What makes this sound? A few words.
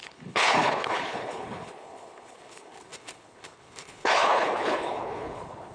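gunshot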